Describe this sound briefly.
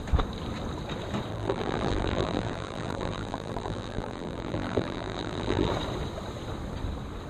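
Water rushing and splashing along the hull of a 36-foot Victoria sloop under sail.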